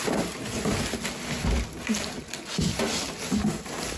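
Microwave packaging being handled inside a cardboard box: plastic wrap and paper crinkling, and styrofoam and cardboard rubbing and knocking. There are two louder thumps, about two and three seconds in.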